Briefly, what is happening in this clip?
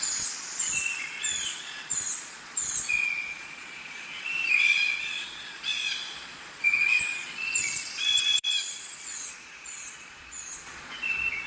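Birds chirping and calling.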